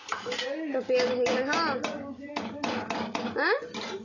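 A metal spatula clanks and scrapes against a steel kadai, stirring onions frying in oil. The sharp knocks come many times over.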